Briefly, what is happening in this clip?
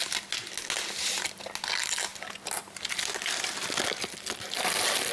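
Clear plastic wrap on a new automatic transmission valve body's backing card being torn open and pulled off, crinkling with many sharp crackles.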